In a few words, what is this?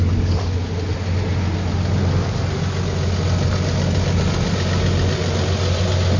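pickup truck engine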